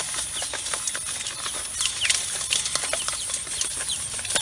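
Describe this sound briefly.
A basin full of ducklings peeping continually, with many small taps and scrabbles of their feet and bills on the metal basin.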